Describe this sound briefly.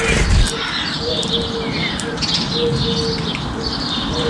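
Bird seed scattered by hand onto a board.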